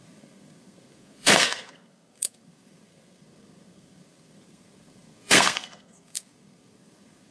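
Two revolver shots about four seconds apart, each a sharp report with a short reverberant tail from the enclosed indoor range. A much fainter sharp click follows about a second after each shot. The revolver is being test-fired after a repair.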